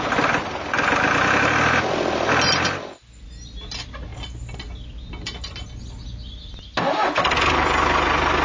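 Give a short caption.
A motor running steadily with a whine.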